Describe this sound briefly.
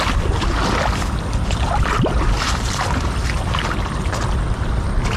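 Wind rumbling on the microphone in the open, with scattered splashy footsteps along a wet, flooded path.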